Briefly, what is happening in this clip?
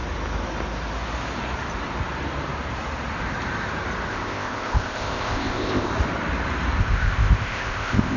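Outdoor street ambience: steady traffic noise.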